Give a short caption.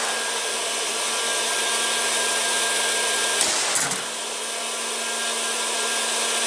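West Bend hot-air corn popper running.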